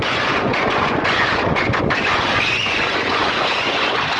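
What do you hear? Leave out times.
Stack of horn loudspeakers on a DJ sound rig playing at very high volume, overloading the microphone into a steady, distorted wall of sound with no clear tune or words.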